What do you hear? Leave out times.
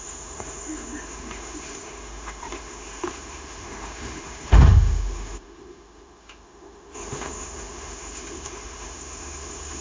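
Steady high-pitched insect chirring.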